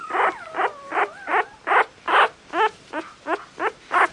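Newborn mixed-breed puppy squealing in a steady run of short, high cries, about two or three a second.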